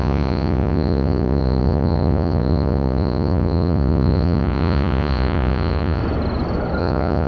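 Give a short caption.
Outdoor street ambience.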